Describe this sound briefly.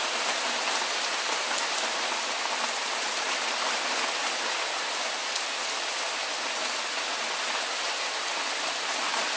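Steady rain falling on a cabin roof: an even hiss with a fine patter of drops.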